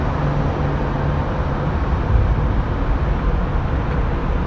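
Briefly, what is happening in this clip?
Steady rumble of city road traffic.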